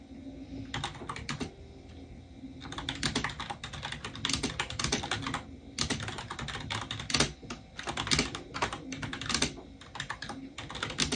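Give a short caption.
Typing on a computer keyboard: quick runs of key clicks in bursts.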